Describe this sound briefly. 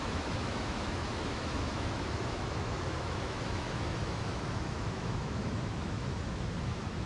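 Amnicon River waterfall running high: a steady rush of heavy, churning water pouring over the rock ledges.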